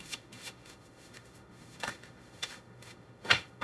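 Angel-number oracle cards being shuffled and dealt onto a wooden table: scattered soft flicks and riffles, with two sharper slaps near the end as cards land.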